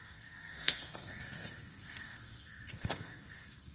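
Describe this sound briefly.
Birds calling from the trees in a steady outdoor chorus, broken by several short sharp clicks.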